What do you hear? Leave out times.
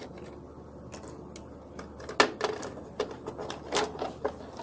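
Irregular clicks and taps of multimeter test probes and wires being handled against the terminals of an electrical control panel.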